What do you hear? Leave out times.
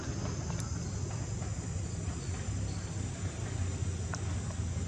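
Steady high-pitched chorus of insects over a low steady rumble, with a few faint clicks.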